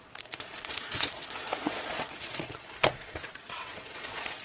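Clear plastic wrapping crinkling and crackling as it is peeled off a pad of patterned craft paper, with the paper sheets rustling. Several sharp crackles stand out, the loudest about two-thirds of the way through.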